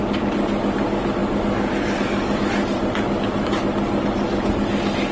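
A steady low hum of room machinery, with a hand brushing and lightly tapping over a taped-down sheet of painting paper; one sharper tap about three seconds in.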